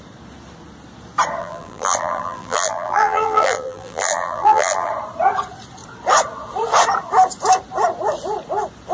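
Dog barking: after a quiet start, a string of barks begins about a second in and ends in a quick run of short yips, about four a second.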